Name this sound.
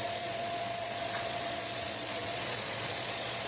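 vacuum cleaner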